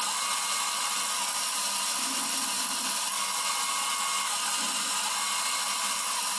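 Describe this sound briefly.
CNC router spindle running steadily with a high whine while its engraving cutter works into a brass ring.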